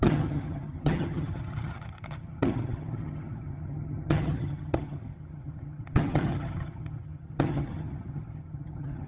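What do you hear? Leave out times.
Fireworks display.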